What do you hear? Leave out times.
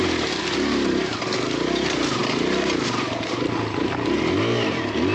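Single-cylinder four-stroke Kawasaki KLX dirt bike engine, built up with a 170cc big-bore kit and an aftermarket exhaust, revving up and down over and over as it pulls up a hill climb.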